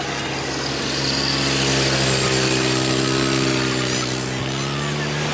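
A vehicle engine running with a steady hum, swelling to a peak about halfway through and fading again, as a vehicle passing close by does.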